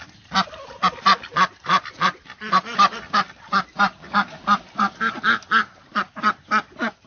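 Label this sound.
duck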